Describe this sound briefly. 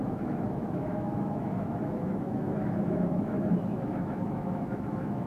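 Steady low background rumble with faint, shifting tones running under it and no distinct knocks or taps.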